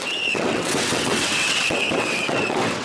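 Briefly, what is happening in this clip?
Fireworks going off in a continuous barrage of bangs and crackling.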